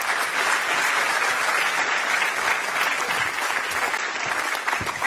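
Studio audience applauding, a dense steady clatter of many hands that eases slightly near the end.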